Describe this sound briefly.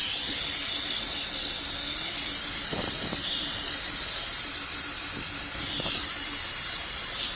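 Handheld electric paint spray gun running and spraying wood finish.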